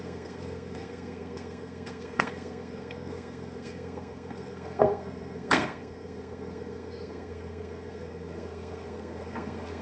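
Nissan SR20DET turbocharged four-cylinder idling steadily in a Datsun Stanza, with a couple of sharp knocks about four and a half and five and a half seconds in as the driver's door is shut.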